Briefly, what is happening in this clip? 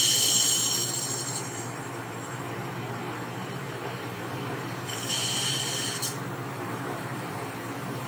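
Two bursts of hissing as pressurised beer and CO2 are bled through the Zahm & Nagel tester's valve and spout.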